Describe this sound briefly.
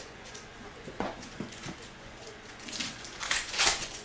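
Handling of a rigid cardboard trading-card box, with light scrapes and taps as the lid and foam insert are handled.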